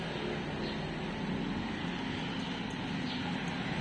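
Steady low rumble with a hiss above it, even throughout, like background engine or traffic noise, with no distinct sounds standing out.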